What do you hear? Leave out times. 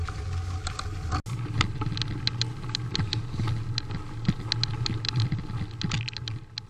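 Riding noise of a fat bike on a packed-snow trail picked up by a GoPro mounted on the bike: a steady low rumble of tyres and wind on the microphone.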